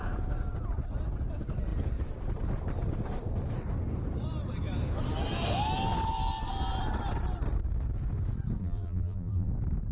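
Heavy wind buffeting an action camera's microphone on a moving roller coaster, with riders screaming over it; one long scream runs from about halfway in to near the end.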